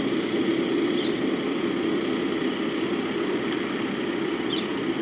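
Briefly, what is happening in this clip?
A steady low engine rumble that slowly fades, with a few faint high chirps over it.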